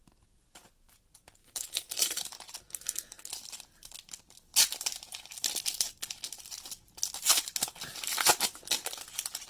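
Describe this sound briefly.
Foil wrapper of a trading-card pack being torn open and crinkled by hand, in a string of ripping and rustling sounds.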